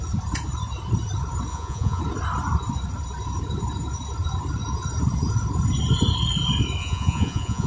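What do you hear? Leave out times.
Road and engine noise inside a moving car's cabin: a steady low rumble.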